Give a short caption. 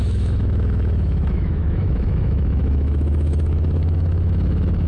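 Harley-Davidson Low Rider S's Milwaukee-Eight 117 V-twin running loud and steady through Cobra RPT slip-on mufflers while riding.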